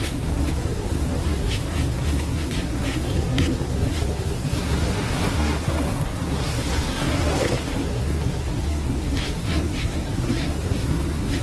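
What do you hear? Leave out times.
Steady hiss with a low hum of background noise, over which a calligraphy brush makes faint short scratches on paper as characters are written.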